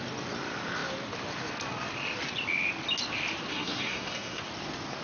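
Birds chirping, a burst of short calls about halfway through, over steady outdoor background noise.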